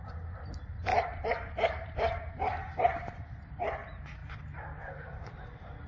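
A dog barking repeatedly, about seven short barks a little over two a second, from about one to four seconds in.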